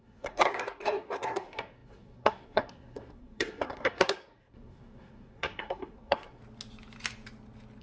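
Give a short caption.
Metal cutlery and wooden and ceramic utensils clinking and knocking as they are set into a bamboo drawer organizer, in irregular clusters of clatter with short pauses between. A low steady hum runs underneath.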